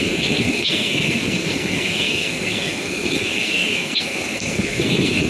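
Rain falling over a pond, with a steady high-pitched chorus in the background. Two sharp ticks come about a second in and about four seconds in.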